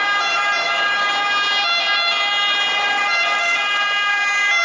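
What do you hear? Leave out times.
Emergency vehicle sirens sounding continuously.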